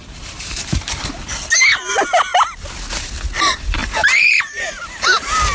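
A person laughing in high-pitched shrieks and wheezes, in short bursts that come and go.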